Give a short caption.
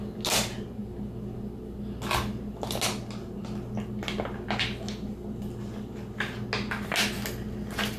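Crinkling and crackling of a plastic MRE food pouch being handled and torn open by hand, in irregular sharp bursts of rustle.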